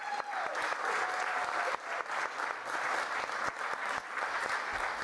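Small audience applauding steadily, a dense patter of hand claps. In the first half second a long held high voice trails off under it.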